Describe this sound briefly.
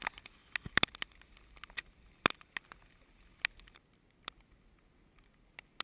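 Hard rain striking close to the microphone: irregular sharp taps.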